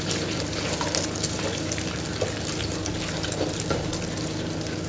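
Beaten eggs frying in shallow oil in a non-stick wok: a faint sizzle with scattered small crackles as a wooden spatula stirs and scrapes them, over a steady low hum.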